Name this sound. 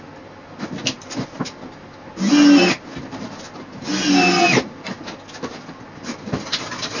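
cordless drill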